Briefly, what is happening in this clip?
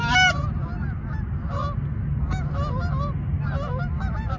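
Canada geese honking: a constant chorus of fainter honks from the flock.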